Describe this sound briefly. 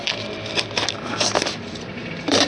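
Scissors clicking and snipping through the plastic shrink-wrap on a trading-card box.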